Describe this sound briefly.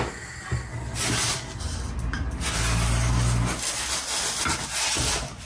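Kitchen handling sounds: soft rubbing and a few light knocks.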